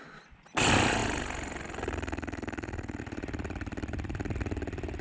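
Spinning fishing reel being wound: it starts suddenly and loudest about half a second in, then settles into a fast, even mechanical whir of the reel's gears.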